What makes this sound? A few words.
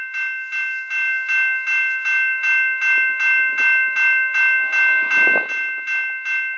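train horn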